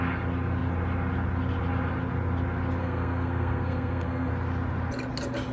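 Steady low electrical hum of room tone, with a few light clicks and rustles near the end.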